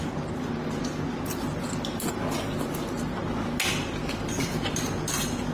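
A metal fork clinking now and then against a plate, with one sharp clink about three and a half seconds in, over a steady low hum.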